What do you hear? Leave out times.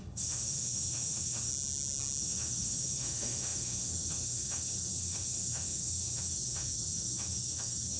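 A homemade high-voltage transformer, driven by a 555 timer in PWM mode through a power MOSFET, gives a steady high-pitched buzz.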